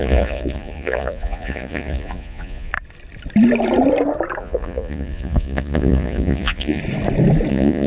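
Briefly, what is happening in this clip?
Muffled gurgling and sloshing of water heard underwater through a GoPro's waterproof housing.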